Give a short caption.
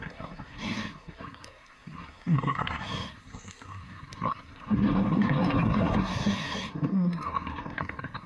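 A scuba diver breathing through a regulator underwater.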